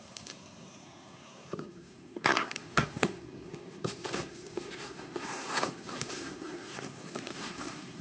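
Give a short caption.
Backpack being packed and handled at a wooden desk.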